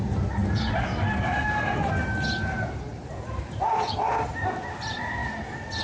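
A rooster crowing: two long, drawn-out crows, with a louder, short two-part call from the fowl a little after three and a half seconds in.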